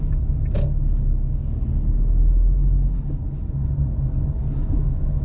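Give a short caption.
A car's engine and tyre noise heard from inside the cabin while driving: a steady low rumble.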